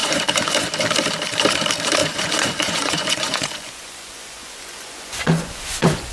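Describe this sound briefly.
Power drill with a spade bit boring into a log.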